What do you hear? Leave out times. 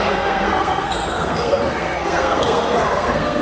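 Many children's voices chattering and calling over one another in a large, echoing gym, with volleyballs being hit and bouncing on the court floor now and then.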